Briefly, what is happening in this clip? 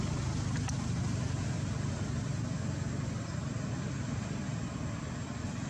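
Steady low background rumble.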